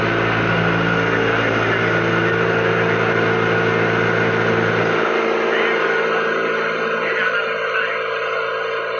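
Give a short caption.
Sawdust grinder plant running: its belt-driven electric motor and grinder give a steady machine hum with several held tones.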